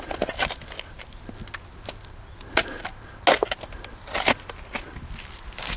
Using a shovel to dig a hole in very dry dirt. Recorded with a Zoom H5.
arid, dig, digging, dirt, dry, earth, field-recording, ground, hole, scraping, shovel, spade